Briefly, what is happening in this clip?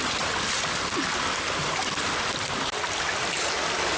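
Shallow river running over stones, a steady rushing and gurgling of water.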